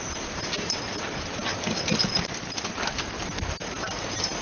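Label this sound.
dog footsteps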